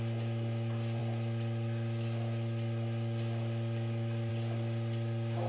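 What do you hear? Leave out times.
Goat milking machine running with a loud, steady, unchanging electric hum while its teat cups are on the udders.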